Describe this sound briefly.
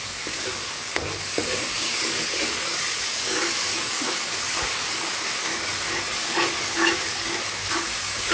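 Masala paste sizzling in oil in a non-stick frying pan, with a metal spatula scraping and tapping against the pan again and again as it is stirred.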